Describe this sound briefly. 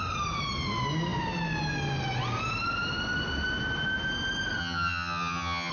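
Ambulance siren on a wail: each cycle jumps up quickly.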